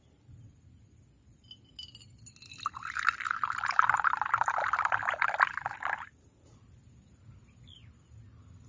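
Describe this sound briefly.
Coffee poured from a thermos flask into an enamel mug.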